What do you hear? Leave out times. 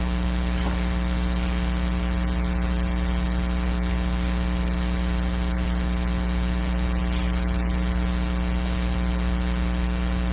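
Steady electrical mains hum with a faint hiss beneath it.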